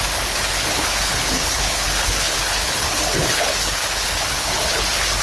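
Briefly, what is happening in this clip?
Steady sizzling of sliced beef and vegetables cooking in a wok.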